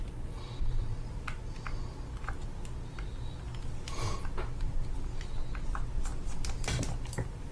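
Light clicks and scrapes of a small screwdriver working the set screw on a spinning reel's rotor, with handling of the metal reel parts; a longer scrape a little over four seconds in and a sharper click about seven seconds in.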